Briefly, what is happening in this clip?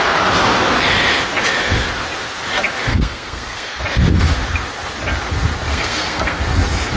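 Daytona low-profile 3-ton hydraulic floor jack being pumped by its long handle to raise a car. Faint.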